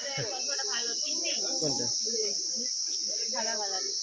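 A steady, high-pitched insect chorus that never breaks, with the chatter of many voices in a crowd beneath it.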